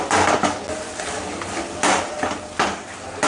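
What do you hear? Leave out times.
Steel ladle knocking and scraping against a stainless steel pan while boiled sweet potato is mashed and stirred into ghee and gram flour: about ten sharp clinks at uneven intervals.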